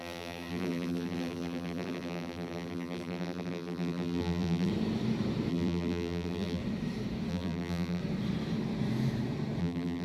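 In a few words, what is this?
fire engine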